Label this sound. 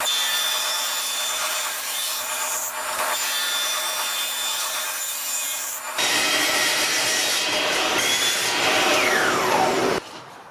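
table saw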